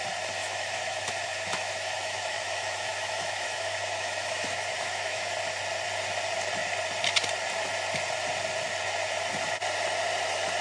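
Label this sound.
electric kettle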